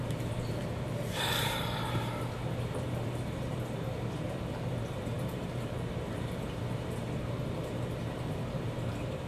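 Steady room noise with a constant low hum, and one brief breathy hiss about a second in.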